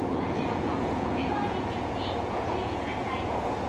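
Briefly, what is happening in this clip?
Interior running noise of a Fukuoka City Subway 1000N-series train, with its Hitachi three-level IGBT-VVVF drive, under way in a tunnel: a loud, steady rumble of wheels, motors and car body.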